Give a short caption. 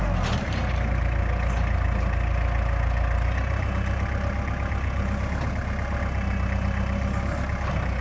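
Kubota compact tractor's diesel engine running under load as its front loader works an uprooted tree stump.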